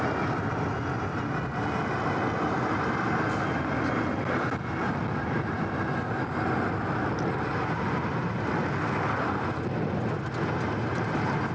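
Steady wind rush and road noise from riding an electric bike at speed, with traffic running on the road alongside.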